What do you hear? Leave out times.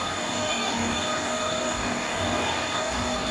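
Electric motor running with a steady high whine, its pitch wavering slightly now and then.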